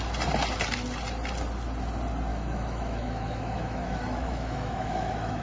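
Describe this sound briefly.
Tracked CAT excavator's diesel engine running steadily as the machine works its grab on a tree.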